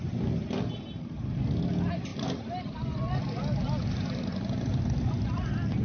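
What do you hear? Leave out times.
Big custom motorcycle engines running loudly at idle and being revved up and down several times, with people talking in the crowd around them.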